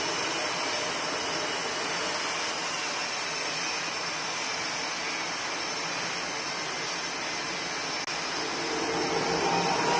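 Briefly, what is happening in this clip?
Jet engine noise on a carrier flight deck.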